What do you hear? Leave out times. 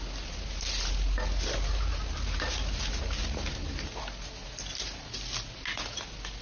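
Dried areca nuts and husks clicking and rattling against wood and metal as they are handled and fed by hand into a hand-cranked areca nut peeler.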